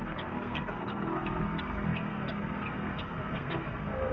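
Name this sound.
turn signal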